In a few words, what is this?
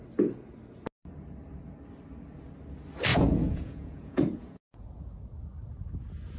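golf club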